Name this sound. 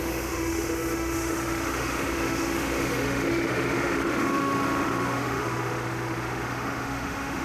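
road roller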